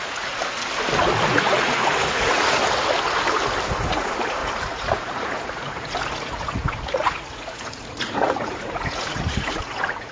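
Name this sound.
river water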